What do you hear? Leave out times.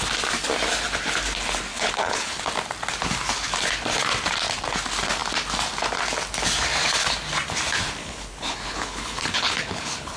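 Plastic mailer bag crinkling and rustling as it is handled, cut open with scissors and its bubble-wrap lining torn.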